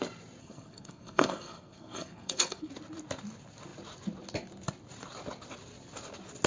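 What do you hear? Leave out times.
A cardboard parcel sealed with black packing tape being opened by hand.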